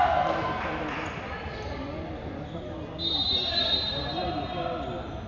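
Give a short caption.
Volleyball rally.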